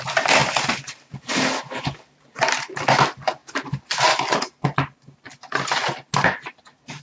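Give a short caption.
Cardboard hockey card box and foil packs being handled and opened by hand: irregular crinkling and rustling in short bursts with brief gaps between.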